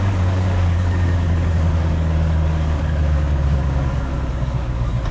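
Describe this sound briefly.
Honda CBR650R's inline-four engine running under way, its note changing pitch in steps a few times as the bike shifts and changes speed.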